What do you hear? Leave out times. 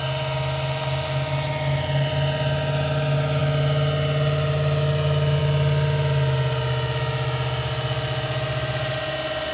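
Scale radio-controlled AS350 model helicopter in flight: a steady high whine from its motor and gears over the chop of the rotor blades.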